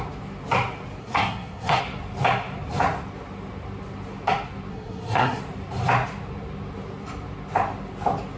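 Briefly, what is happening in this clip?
Kitchen knife chopping on a cutting board: sharp, separate knocks in short irregular runs with pauses between them.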